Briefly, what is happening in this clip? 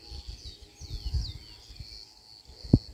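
Steady high insect trilling with a few short falling bird chirps, over low, irregular rustling and bumping of someone moving through brush.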